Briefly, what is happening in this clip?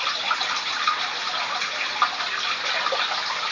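Aquarium water circulating, a steady trickling, splashing hiss.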